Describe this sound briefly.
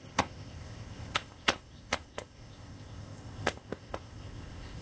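Sharp wooden knocks at an uneven pace: bamboo rails being driven into the uprights of a bamboo chair frame with a wooden mallet.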